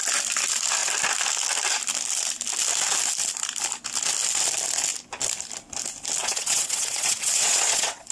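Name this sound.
plastic packaging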